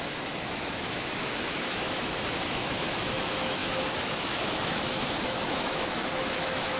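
Ocean surf breaking on rocks: a steady rush of water that starts abruptly, with a faint steady tone coming in about halfway through.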